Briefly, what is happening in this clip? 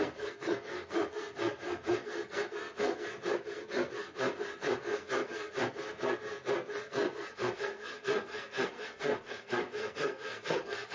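Japanese ryoba double-edged pull saw, on its coarse rip-tooth edge, ripping along the grain down a tenon cheek in quick, even strokes.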